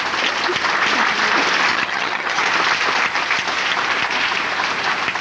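Audience applause: many hands clapping at once in a dense, even patter that eases slightly toward the end.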